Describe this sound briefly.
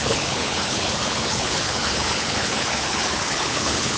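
Düden Waterfall pouring close by: a steady, loud rush of falling water.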